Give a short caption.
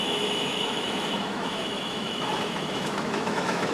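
Street traffic din: a steady rumble of vehicles.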